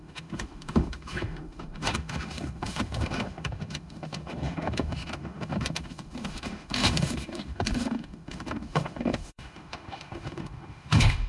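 Plastic dashboard trim on a Nissan Titan being pried and pulled loose by hand: a run of small clicks, scrapes and rattles from the clipped-in panel, with one loud clack about a second before the end.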